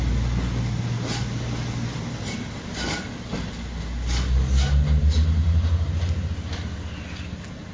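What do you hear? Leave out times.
Network Rail test train passing: a low rumble of the coaches and the trailing Class 73 locomotive.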